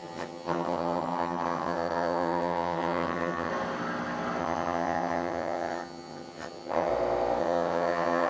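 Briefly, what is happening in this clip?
CNC milling machine cutting a part held in a vise.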